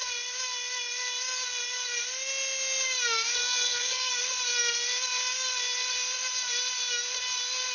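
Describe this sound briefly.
Handheld Dremel rotary tool running at high speed with a steady whine, its pitch dipping and recovering again and again as the bit is pressed into the wood and eased off.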